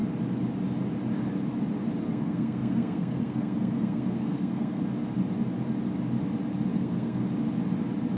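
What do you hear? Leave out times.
Steady, unchanging low hum of running equipment, with a few faint steady tones above it.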